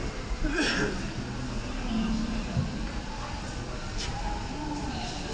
Istanbul, Eyüp - Eyüp Sultan Camii - Believers entering Eyüp Sultan Camii
Shoes in plactic bags are placed in shelves while rustling.
Istanbul/Istanbul Province, Turkey, 17 August 2009